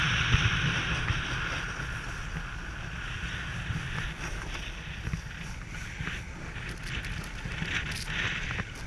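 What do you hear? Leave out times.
Wind buffeting a GoPro action camera's microphone while sliding downhill, over the steady hiss and scrape of edges running on packed snow.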